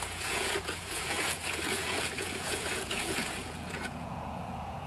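Concrete mix and water being churned in a plastic bucket with a Mortrex hand mixing tool: irregular gritty scraping and crunching strokes, easing off about four seconds in.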